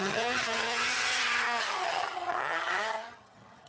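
Snowmobile engine revving hard, its pitch rising and falling as the throttle is worked. It drops away sharply about three seconds in.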